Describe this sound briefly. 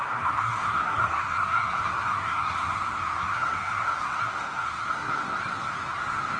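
Märklin H0 model train running on the layout: a steady whirring rumble of motor and wheels on the track, slowly getting a little quieter.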